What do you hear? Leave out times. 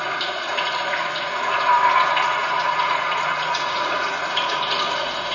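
Live experimental soundscape made from amplified kitchen sounds: a dense, watery rushing noise with scattered small crackles.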